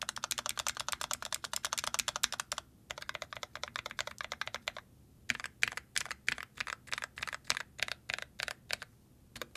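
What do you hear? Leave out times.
Typing test on an NK65 Entry mechanical keyboard with lubed, switch-filmed Milky Gateron Yellow linear switches in a polycarbonate case, with an aluminium plate and a silicone dampener inside. The keys clack in fast runs broken by short pauses, with a few louder single strikes, and the typing sounds like 'butter'.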